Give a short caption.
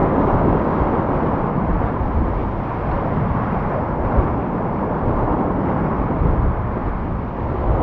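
Loud, steady rush of whitewater from a flood-stage alpine river pouring around a kayak, picked up close to the water by a helmet camera.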